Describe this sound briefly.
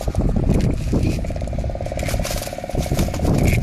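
A steady, fast-pulsing motor buzz over wind rumbling on the microphone, with scattered clicks and scrapes.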